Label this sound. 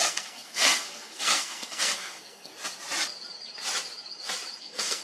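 stick sweeping leaves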